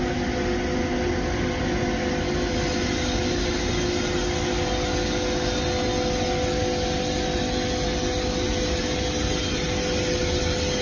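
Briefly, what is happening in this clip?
Class 18E electric locomotives standing close by with their on-board equipment humming steadily: several held tones over an even rushing noise.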